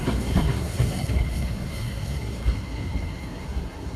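Keikyu 1000-series electric train moving away, its low rumble fading, with a few wheel clicks over rail joints in the first two seconds.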